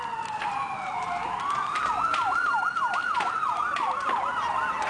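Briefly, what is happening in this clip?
Two emergency vehicle sirens.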